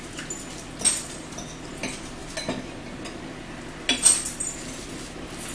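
Metal forks clinking and scraping on plates and a bowl while people eat, a few separate clinks with the loudest about three and a half seconds in, over a low steady hum.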